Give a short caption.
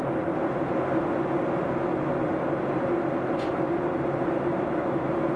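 Steady cabin noise inside a Boeing 737-800 in flight: an even rush of air with a steady hum from its CFM56-7B turbofan engines.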